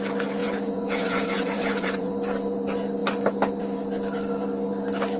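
A spatula stirring flour into a thick, wet mashed bottle-gourd mixture in a metal kadai, giving soft squelches and frequent small scrapes and clicks against the pan. A steady low hum runs underneath.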